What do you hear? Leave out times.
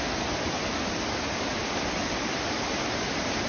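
Iguazu Falls: a large waterfall's heavy, steady rush of falling water, without let-up.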